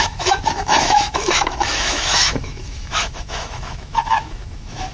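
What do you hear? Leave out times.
Hand tool scraping clay across a metal tray: runs of quick scraping strokes with short pauses between them, and a few sharp clicks.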